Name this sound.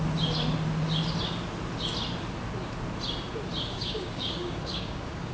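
bird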